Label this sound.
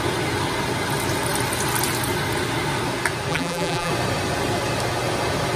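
machine hum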